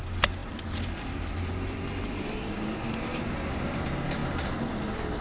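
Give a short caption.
Irisbus Citelis 12 city bus engine idling at a stop: a steady low drone.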